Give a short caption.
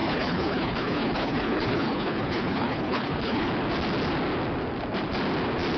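Many fireworks going off at once: rockets and aerial shells bursting overhead, their bangs and crackles running together into a steady, loud din with no break.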